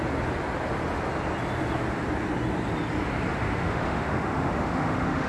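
Steady hum and hiss of distant road traffic, even and unbroken.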